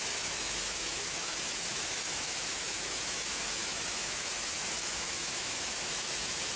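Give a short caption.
Steady, even hiss that does not change, strongest in the treble.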